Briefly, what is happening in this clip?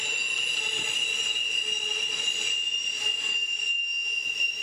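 Intermodal freight train rolling past, its wheels squealing on the rails in several steady high-pitched tones over the rumble of the cars.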